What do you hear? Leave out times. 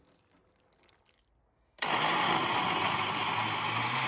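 Electric countertop blender running, puréeing chopped melon and apple into juice.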